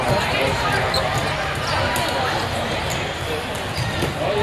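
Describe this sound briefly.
Busy volleyball tournament hall: a steady babble of many voices, with volleyballs being struck and bouncing throughout.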